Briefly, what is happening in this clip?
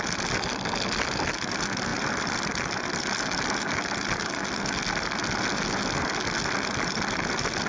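Steady wind and road rush on the microphone of a camera mounted on a moving bicycle, with a fluctuating low rumble.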